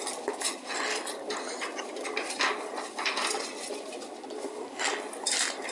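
A thin clear plastic food container and its snap-on lid being handled, giving a scattered run of small plastic clicks and crackles.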